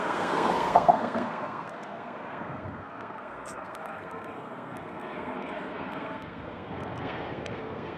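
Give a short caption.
Bombardier CRJ900 regional jet on landing approach, its two rear-mounted GE CF34 turbofans giving a steady jet rumble with a thin whine. The sound swells as the jet passes close by and fades as it lands.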